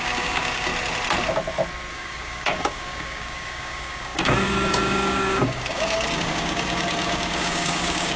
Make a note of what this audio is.
Various mechanical clicks and whirrs from playing, rewinding VHS video tape player (2005). MiniDisc recorder with Sony ECM-DS70P.